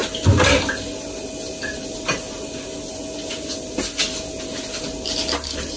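Kitchen handling noises: a heavy knock about half a second in, then scattered light clicks and taps, over a faint steady hum.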